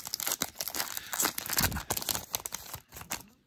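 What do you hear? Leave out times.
Foil trading-card pack wrapper being torn open at the seam and peeled back from the cards.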